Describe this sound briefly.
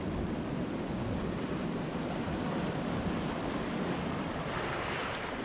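Ocean surf breaking and washing up a beach.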